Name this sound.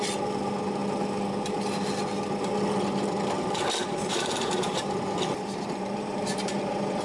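drill press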